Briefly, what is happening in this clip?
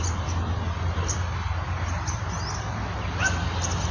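Birds chirping and a dog barking, over a steady low rumble.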